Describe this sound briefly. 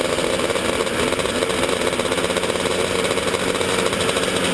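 Honda CR125 two-stroke engine of a shifter kart.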